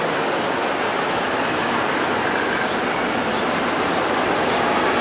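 A city bus driving past in street traffic: a steady, loud wash of engine and tyre noise.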